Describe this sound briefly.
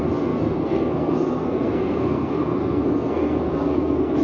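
AS-02 metro train running at speed through a tunnel, heard from inside the car: a steady rolling noise of wheels on rail.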